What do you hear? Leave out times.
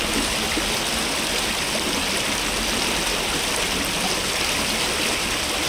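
Stream water flowing steadily, a continuous rush and trickle of running water.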